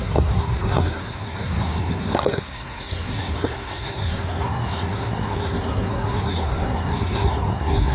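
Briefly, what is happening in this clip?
Evening insect chorus.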